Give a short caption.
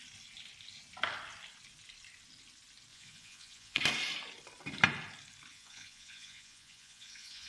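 Chicken pieces deep-frying in hot oil in a wok, a steady crackling sizzle as a spatula turns them.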